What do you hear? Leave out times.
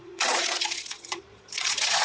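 A car tyre rolling over and crushing a run of small objects one after another, with a burst of crunching and cracking as each one gives way: cardboard snack cans packed with small balls, plastic LED candles, and a plastic bottle of liquid.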